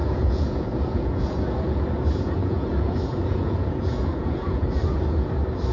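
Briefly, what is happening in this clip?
Steady low rumble inside a car's cabin while it idles in stopped traffic, with muffled voices from outside and scattered light clicks.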